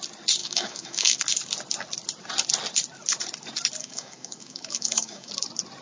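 Kitchen shears snipping through a raw lobster tail's shell, a scattered series of short, sharp crunches and cracks as the shell is cut and split open to lift the meat.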